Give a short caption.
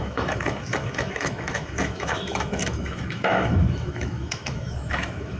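Quick, scattered clicks and scratching as a small pet animal scrabbles in a cardboard box and a hand tugs at the cloth lining it.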